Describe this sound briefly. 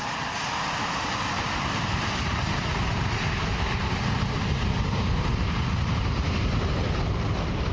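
Twin-engine jet airliner's engines spooling up to takeoff thrust.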